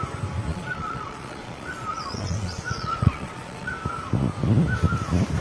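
A bird repeating a short call about once a second, with a higher call once midway; faint low knocks near the end.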